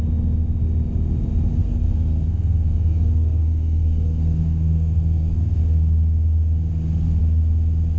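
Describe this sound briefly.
Piper Archer's four-cylinder Lycoming O-360 engine and propeller at full takeoff power, heard inside the cabin as a steady, loud low drone through the takeoff roll and climb-out.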